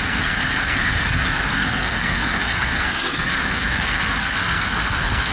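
Heavy rain pouring down in a steady hiss. About halfway through there is one brief, louder burst of noise.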